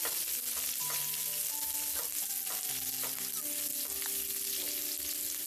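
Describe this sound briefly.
Dried anchovies, shallots and ginger sizzling in hot oil in a non-stick pan, stirred and scraped with a silicone spatula, which gives scattered sharp clicks over the steady sizzle. The anchovies are being fried until crisp.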